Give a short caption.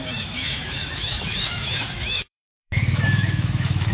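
Birds chirping in rapid, repeated phrases.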